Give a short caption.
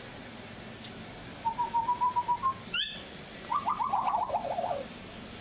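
African grey parrot whistling and calling in a string of separate sounds.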